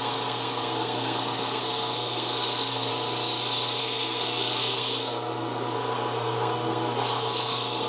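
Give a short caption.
Cue lathe motor running with a steady hum while sandpaper hisses against the spinning cue.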